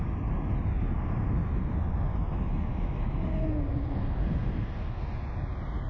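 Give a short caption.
Steady road noise from a moving vehicle: a dense, even rumble with no breaks.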